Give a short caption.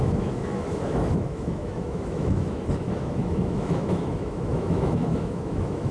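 A New York City Subway 7 train running at speed through a tunnel: a steady rumble of steel wheels on rail, with frequent clicks and knocks from the rail joints.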